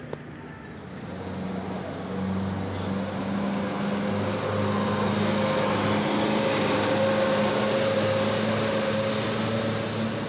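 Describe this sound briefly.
A motor vehicle engine running close by at a steady pitch.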